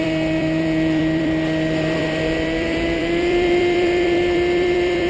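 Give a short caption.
Distant paramotor engine droning overhead: a faint steady hum whose pitch shifts slightly up and down a few times.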